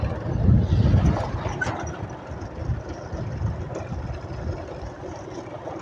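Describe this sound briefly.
A vehicle driving slowly, its engine and tyres giving a steady low rumble.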